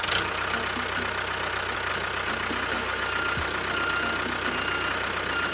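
Mini tractor's motor running steadily: a fast, even pulsing drone with a thin steady whine above it.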